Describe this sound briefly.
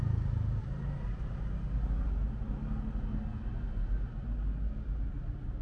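Motor vehicles passing on a narrow street.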